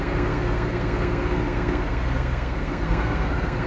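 Heavy truck diesel engine idling steadily, a low even hum.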